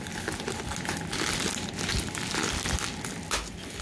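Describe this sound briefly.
Crinkling, rustling and tearing of a plastic mailing envelope and its wrapping being handled, pulled open and cut with scissors, in an irregular run of crackles.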